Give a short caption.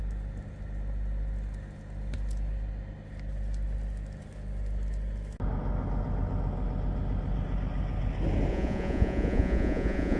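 A truck engine running at the recovery scene.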